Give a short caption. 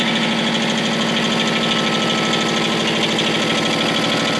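Champion HRA25-12 25 hp air compressor running steadily: a continuous mechanical drone from the reciprocating pump with a thin steady whine above it.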